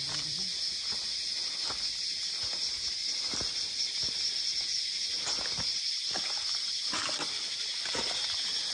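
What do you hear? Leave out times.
Insects droning steadily in a high-pitched, unbroken buzz.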